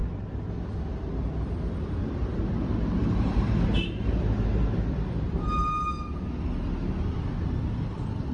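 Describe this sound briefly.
Steady road-traffic rumble.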